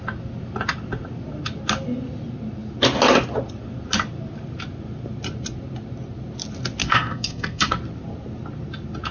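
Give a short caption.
Toshiba BW-3112 Japanese kanji typewriter's mechanism being worked by hand: scattered, irregular mechanical clicks and clacks with quiet between them.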